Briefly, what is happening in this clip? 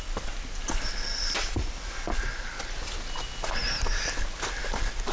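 Footsteps of a hiker walking on a dirt and stone forest trail: irregular steps and scuffs over a steady low rumble on the microphone.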